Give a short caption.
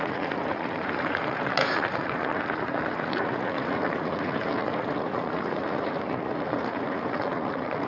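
Cabbage cooking down in its own liquid in a pot on high stovetop heat, sizzling and bubbling steadily.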